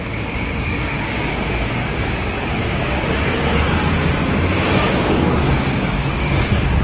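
Steady city street traffic noise, swelling as a vehicle passes about four and a half seconds in.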